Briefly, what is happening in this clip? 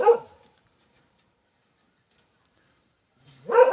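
Goat kid bleating.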